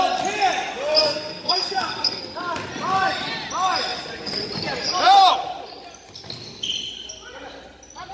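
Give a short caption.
A basketball bouncing on a gym's hardwood floor among players' and spectators' voices in a large echoing hall.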